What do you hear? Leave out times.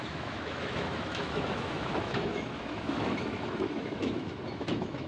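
A heavy dump truck drives past close by on a rough dirt road, its body rattling and its tyres rolling over gravel.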